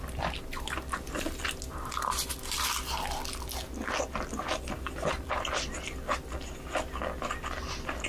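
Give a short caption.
Close-miked eating sounds: seaweed-wrapped crab fried rice being bitten and chewed, with many wet mouth clicks and crisp crackles.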